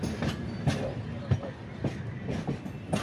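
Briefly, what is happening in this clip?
Passenger train running, heard on board through an open window or door: a steady rumble of the wheels on the rails with a high wheel squeal.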